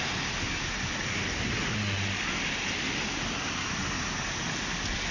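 Small waves breaking and washing up a sandy beach: a steady surf hiss.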